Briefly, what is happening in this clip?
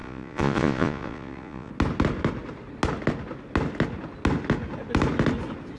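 Fireworks display bursting.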